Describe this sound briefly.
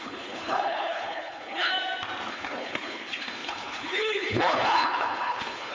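A basketball bouncing repeatedly on a concrete court as it is dribbled in play, with short impacts throughout.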